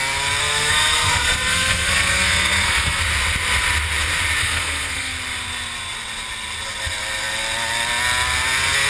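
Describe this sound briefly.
Rotax 125 single-cylinder two-stroke kart engine heard onboard as the kart pulls away and accelerates onto the track.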